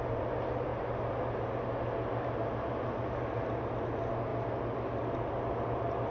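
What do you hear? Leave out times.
Steady machine drone with a constant mid-pitched hum, from power equipment running at a parked Lockheed C-130H Hercules whose propellers stand still.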